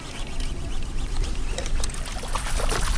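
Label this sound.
fish splash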